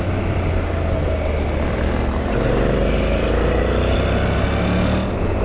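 Honda NC750X parallel-twin motorcycle engine running at road speed under steady wind and road noise, its note wavering a little with the throttle.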